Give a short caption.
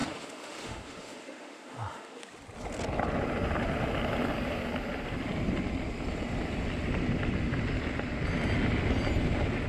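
Wind rushing over the microphone of a bike-mounted camera while riding a gravel track.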